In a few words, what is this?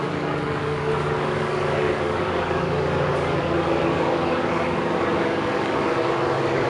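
machine hum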